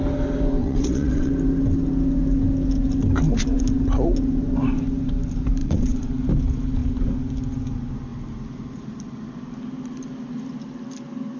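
Steady low hum of a motor, with a deep rumble under it that falls away about seven and a half seconds in. A few sharp knocks and clicks come from handling a fish and gear aboard a fiberglass boat.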